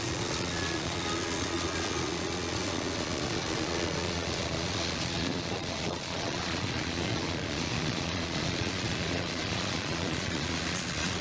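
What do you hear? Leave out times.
Freight train rolling past at speed: the steady rumble of steel wheels on rail with clickety-clack over the joints, and a few brief high wheel squeals.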